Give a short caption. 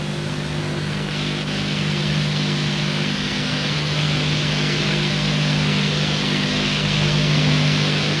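Steady hiss with a low steady hum, the signal noise of an old videotape recording with no programme sound on it.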